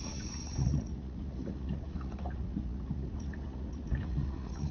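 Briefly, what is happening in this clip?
Steady low rumble of wind and water against a small motorboat's hull, with a few light knocks.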